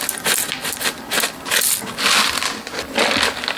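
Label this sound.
paper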